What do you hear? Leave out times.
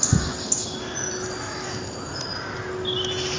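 Wild woodland birds calling, with many short, sharp, high-pitched chirps scattered irregularly throughout over a faint steady low hum.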